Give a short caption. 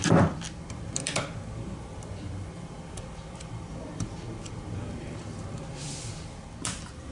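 Hand tools clicking and tapping against the parts of a OnePlus 3T smartphone during disassembly. The clicks come in scattered clusters.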